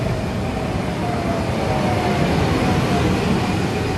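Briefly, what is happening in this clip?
Trenord double-deck electric commuter train pulling into the station.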